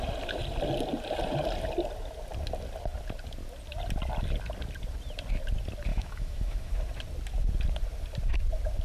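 Muffled water sloshing and gurgling heard from underwater, over a low rumble, with scattered small clicks and a few louder knocks near the end.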